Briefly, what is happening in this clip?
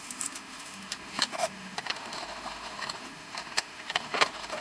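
Small clicks, clinks and rattles of acrylic 3D-printer frame panels, screws and a screwdriver being handled during kit assembly.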